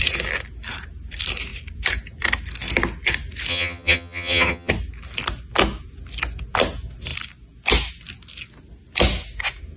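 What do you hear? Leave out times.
Bead-filled slime squeezed and pressed by hand, crackling and crunching with a low rumble underneath.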